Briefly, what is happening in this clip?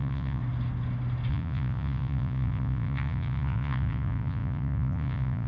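A steady low motor-like hum, with scattered light clicks and short patches of hiss.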